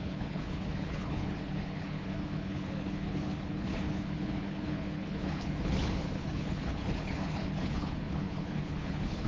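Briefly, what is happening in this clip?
Scania L94UB Wrightbus Solar bus heard from the back seat: its rear-mounted diesel engine drones steadily as the bus runs.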